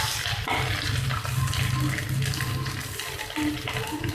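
Grated carrot being spooned off a plate into a hot kadhai of ghee, faintly sizzling and scraping, with one sharp click under a second in and a few lighter ticks.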